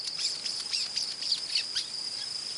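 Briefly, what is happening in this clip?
Insects trilling in a steady, high-pitched, finely pulsing chorus.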